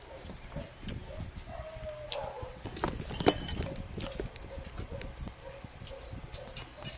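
Close-up eating sounds of small children: chewing and mouth smacks with small clicks of a spoon and fingers on a plate, and a sharp clink about three seconds in. A faint wavering tone runs underneath from about one and a half seconds in.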